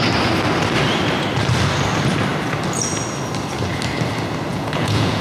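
Futsal ball being kicked and bouncing on a sports-hall floor, with scattered knocks and a couple of short high trainer squeaks on the floor, near the start and about two and a half seconds in.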